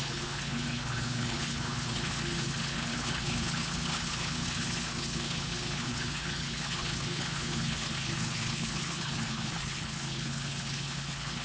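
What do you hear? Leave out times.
Engine of a Cub Cadet Tiger Cat II zero-turn riding mower running steadily under load while cutting thick grass, growing gradually fainter as the mower drives away.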